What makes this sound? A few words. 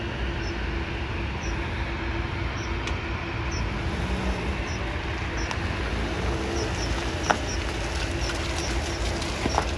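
jet engine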